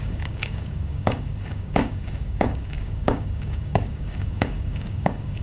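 Footsteps of hard-soled shoes on a hard floor: about seven steps at an even walking pace, growing fainter as the walker moves away.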